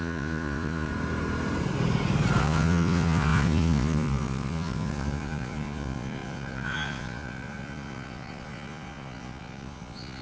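A motor vehicle passes close by on the road, its engine noise rising to a peak about two and a half seconds in and then fading away.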